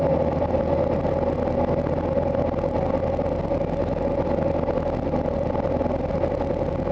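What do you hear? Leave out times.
RV-6 single-engine light aircraft's piston engine and propeller droning steadily, heard inside the cockpit on final approach.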